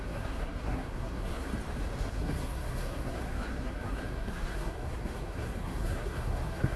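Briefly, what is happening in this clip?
Norfolk Southern freight train rolling past steadily, a continuous rumble of cars and wheels on the rails.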